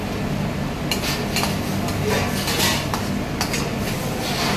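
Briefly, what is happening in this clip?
Metal tongs and a ladle clinking and scraping against a stainless steel sauté pan as pasta is tossed and stirred.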